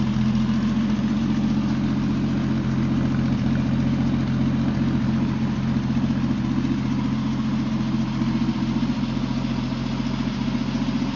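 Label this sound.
car engine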